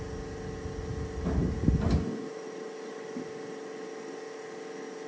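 Compressed-air blowgun hissing, cut off a moment in, leaving a steady hum. About one and a half seconds in there is a short burst of loud, low knocks and clunks.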